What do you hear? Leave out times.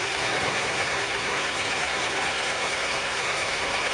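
Chevrolet Ipanema's four-cylinder petrol engine starting on its newly fitted distributor cap and rotor.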